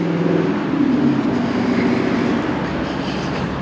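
Road traffic: the steady hum of a passing vehicle's engine over road noise, fading out near the end.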